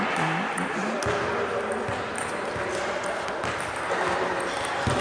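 Table tennis balls clicking lightly and irregularly off table and bats as play goes on, over a steady background hum.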